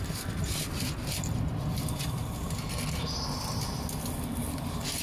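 Gas burner flame running steadily while a raw chicken is turned in it to singe off leftover feathers, with scattered faint crackles.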